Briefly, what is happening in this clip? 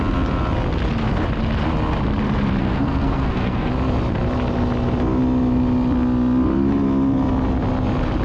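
Motorcycle engine running while riding, its pitch rising and falling with the throttle.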